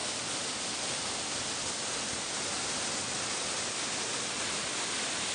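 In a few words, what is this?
waterfall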